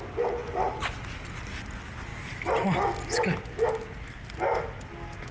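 A dog giving short yips and whines: a few soft ones at the start, then a louder group about two and a half to four and a half seconds in, some falling in pitch.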